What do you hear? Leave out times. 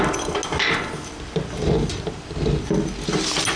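A rolling-cart pole being screwed onto a threaded bolt at the corner of a metal mesh tray: irregular clicks, light knocks and scraping as the parts are handled and turned.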